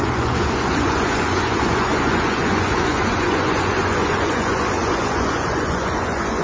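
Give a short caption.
Shallow stream running over stones.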